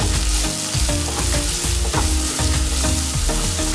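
Spiced onion-tomato masala sizzling in oil in a nonstick wok while a spatula stirs it, scraping the pan in repeated strokes.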